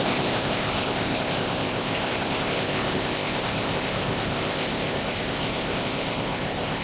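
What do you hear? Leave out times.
Mountain stream water rushing steadily over rocks and a shallow sandy bed.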